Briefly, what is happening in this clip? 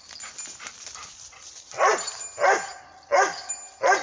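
Airedale terrier barking repeatedly: the search-and-rescue dog's bark alert at a found person.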